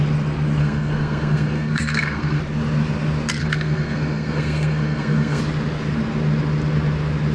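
Metal fishing lures and their hooks clinking against a plastic tackle box as they are put into its compartments: a few sharp clicks, the loudest about one and a half seconds in. A steady low hum runs underneath.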